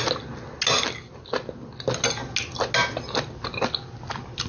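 A metal spoon clinking and scraping against a plate while eating, with a few sharp clinks (near the start, about a second in, and the loudest about three seconds in) and lighter ticks and chewing between.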